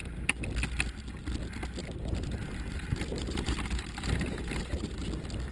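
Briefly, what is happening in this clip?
Downhill mountain bike rolling down a snowy track.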